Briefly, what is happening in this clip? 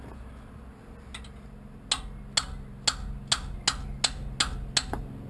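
Hammer striking a spanner to shock loose a rust-seized suspension-arm bolt.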